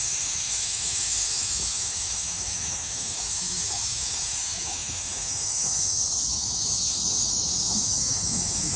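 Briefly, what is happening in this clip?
Airless paint sprayer's gun hissing steadily as it sprays paint, with a low hum beneath.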